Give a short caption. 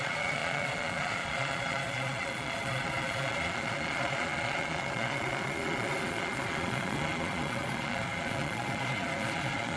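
Tarot FY680Pro hexacopter's six NTM 3536 910kv brushless motors and APC 12x3.8 propellers whirring steadily in a hover, a constant multi-tone whine.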